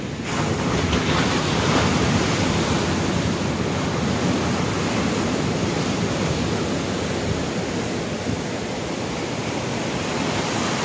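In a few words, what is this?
ocean surf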